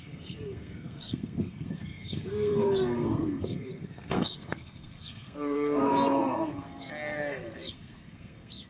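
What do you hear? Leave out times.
Zebu-type village cattle mooing.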